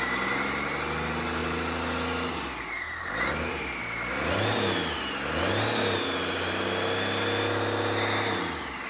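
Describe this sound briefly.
Caterpillar C7 inline-six turbodiesel engine running.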